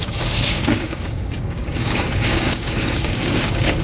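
Groceries being shifted around on a pickup's back seat: plastic wrap on packs of bottled water crinkling and rustling, with one sharp knock about a second in, over a steady low hum.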